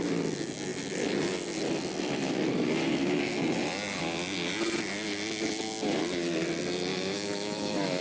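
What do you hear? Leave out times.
Several modified 125cc four-stroke underbone motorcycles racing on a dirt motocross track, their engines revving up and down through the gears, with several engine notes rising and falling over one another.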